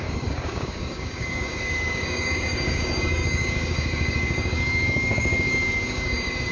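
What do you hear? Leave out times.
Helicopter in flight heard from inside the cabin: the turbine's steady high whine over the deep beat of the rotor.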